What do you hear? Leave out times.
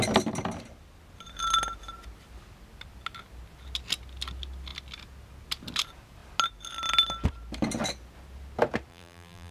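Irregular metal clinks and knocks, about a dozen, some ringing briefly, as an Emerson hydraulic jack and its pump handle are handled, lifted out of a plastic carrying case and set down.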